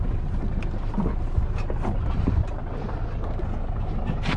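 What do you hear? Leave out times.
Boat engine idling with a steady low rumble, with a few sharp knocks and clicks as dock lines are handled against the hull and dock.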